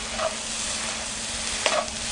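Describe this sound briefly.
Shredded chicken being stir-fried dry into meat floss in a nonstick wok: a steady sizzling hiss with frequent sharp taps and scrapes of a wooden spatula against the pan.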